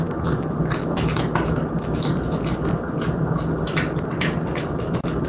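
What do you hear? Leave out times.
A Jindo-mix dog gnawing and chewing a dried elephant-fish (chimaera) tail treat: faint, irregular crunching clicks over a steady low hum.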